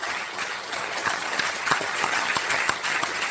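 Audience applauding steadily, with many hands clapping and a few louder single claps standing out.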